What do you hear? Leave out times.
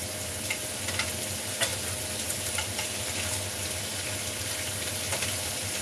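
Cabbage stir-frying in a wok over a gas flame: a steady sizzle, with scattered scrapes and taps as a wooden spatula and chopsticks toss it against the pan.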